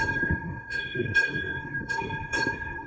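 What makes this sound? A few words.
level crossing bell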